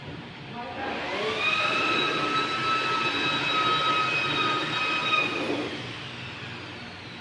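Corded electric power tool spinning up about half a second in, running at a steady high whine, then winding down about five and a half seconds in.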